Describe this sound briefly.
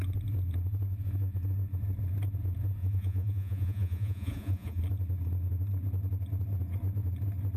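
Steady, loud low rumble of wind and road vibration on the microphone of a GoPro Hero 2 mounted on the seat post of a moving bicycle.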